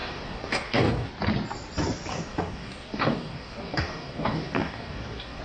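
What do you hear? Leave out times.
Footsteps on stone steps: a string of uneven footfalls and scuffs, a few heavier than the rest.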